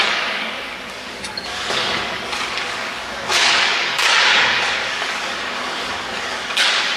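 Ice hockey play: sharp cracks of sticks and puck striking, three times (about three, four and six and a half seconds in), each ringing on in the arena's echo, over a steady hiss.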